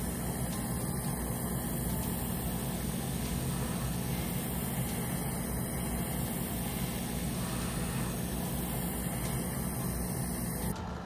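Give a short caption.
Airbrush hissing as it sprays primer surfacer, over the steady low hum of a spray booth's fan motor.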